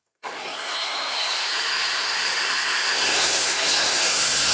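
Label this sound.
tractor; chop saw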